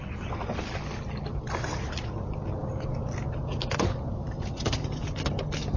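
Sharp clicks and knocks of fishing tackle on a small boat as the angler jerks the rod on a fish's strike, loudest twice about three and a half seconds in, over a steady low hum.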